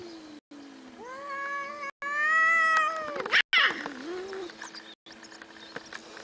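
Two cats squaring off: a low drawn-out yowl, then a long caterwaul that rises and falls, cut off by a sharp hiss as one swipes at the other about three and a half seconds in, followed by a short low growl.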